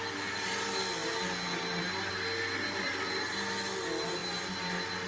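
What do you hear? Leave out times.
Bissell PowerForce Helix upright vacuum cleaner running.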